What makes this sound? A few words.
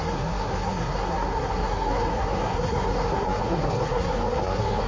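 truck engine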